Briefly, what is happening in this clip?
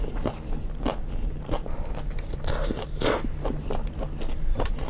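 Close-miked biting and chewing of a topped Italian hot dog: a steady run of sharp little clicks as the bun and sausage are bitten and chewed, with a few louder bites.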